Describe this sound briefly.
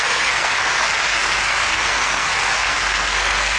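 A large audience applauding.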